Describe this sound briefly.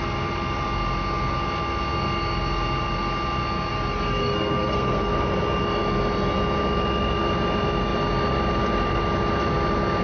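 Helicopter engine and rotor running, heard from inside the cabin.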